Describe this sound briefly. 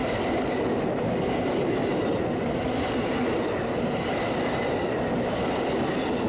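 Amtrak Auto Train passing close at speed.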